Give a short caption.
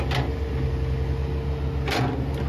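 Kobelco SK120-1 excavator's diesel engine running steadily.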